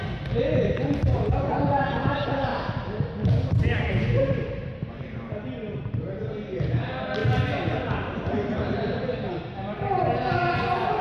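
Several voices talking and calling out, echoing in a large sports hall, with a few sharp thuds on the hall floor.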